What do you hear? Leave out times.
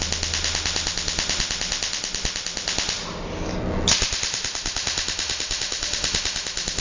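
Q-switched Nd:YAG laser of a carbon (Hollywood) peel firing rapid pulses into a carbon mask on the skin: each pulse snaps as it blasts the carbon off, giving a fast, continuous crackle like popping sparks.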